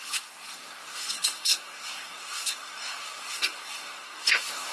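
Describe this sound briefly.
A chef's knife dicing bell peppers on a wooden cutting board.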